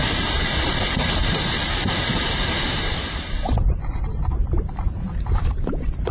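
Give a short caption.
Steady hiss of gas venting from a mud-volcano vent.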